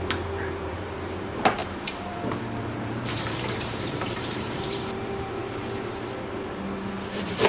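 A kitchen tap runs into a stainless steel sink for about two seconds midway through while pea shoots are rinsed under it. A few sharp knocks of things being handled come before it and near the end.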